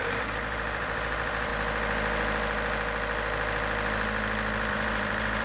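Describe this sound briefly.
Large Broadcrown diesel generator set starting and running at a steady speed.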